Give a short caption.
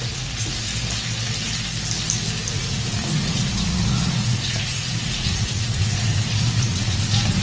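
Mustard oil sizzling steadily in a kadhai around pieces of boiled elephant foot yam and tomato masala.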